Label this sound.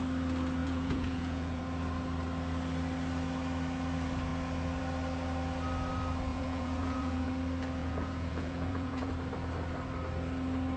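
engine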